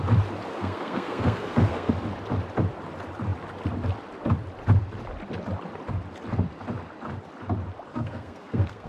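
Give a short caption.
Paddling a small boat on a river.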